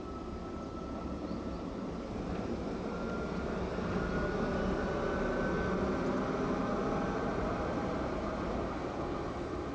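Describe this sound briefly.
Electric rack-railway railcar (Riggenbach cog system) passing close by.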